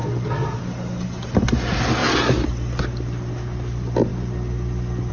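Steady low hum of a small motor, with a brief rustle about one and a half seconds in and a couple of light knocks in a plastic tub.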